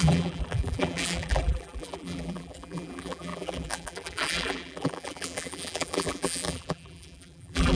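Handling noise on entering a room: a scatter of clicks, knocks and rustles from keys, a door and the phone being carried, with a sharp knock about halfway and a louder thump near the end.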